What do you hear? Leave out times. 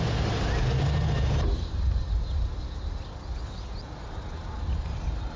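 Outdoor street sound that changes in abrupt cuts.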